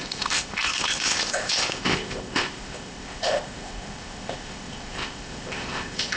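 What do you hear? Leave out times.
Plastic wrapper of a Binz chocolate-coated biscuit crinkling and tearing as it is opened.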